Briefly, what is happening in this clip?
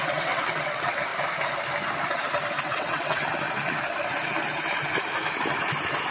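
Water pouring steadily from the concrete outlet box of a tube-well irrigation pipeline into a paddy field, with a couple of brief handling clicks.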